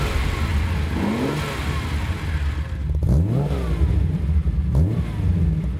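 Ferrari 365 GTB/4 Daytona's 4.4-litre V12 being blipped while the car stands still, about five quick revs that rise and fall back toward idle.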